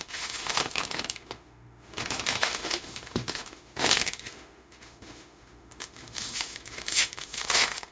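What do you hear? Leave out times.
Foil baseball-card pack wrappers crinkling and crackling as they are handled, in bursts with quieter spells between.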